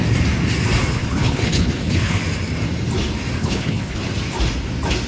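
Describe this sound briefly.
Train rumbling slowly along the tracks, gradually fading.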